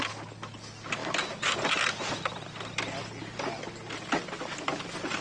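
Irregular soft footfalls and thuds in grass from a harnessed horse walking and people walking alongside, as the horse draws a mountain howitzer and limber, over a faint steady hum.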